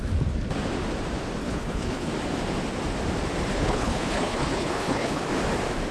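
Wind rumbling on the microphone, then, just under half a second in, the steady rush of rough surf breaking on a sandy beach.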